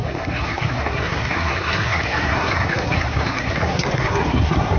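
Swimming-pool water lapping and trickling into the slatted overflow gutter at the pool's edge, with wind buffeting the microphone in low gusts that are strongest near the end.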